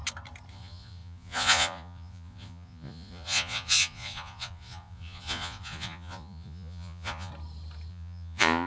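Scattered metallic clicks and knocks as a lock collar is fitted and tightened by hand tool onto the vent on a center-pivot irrigation pipeline, the loudest knock near the end. A steady low hum runs underneath.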